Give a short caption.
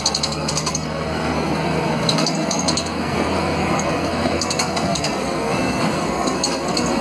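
The Mercedes-Benz OM457LA inline-six turbodiesel of an articulated Mercedes-Benz O500 UA city bus, heard from inside the passenger cabin as the bus drives.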